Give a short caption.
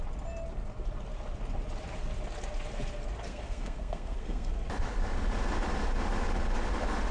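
Hyundai Terracan 4x4 driving uphill: a steady deep rumble of engine and tyres with wind noise.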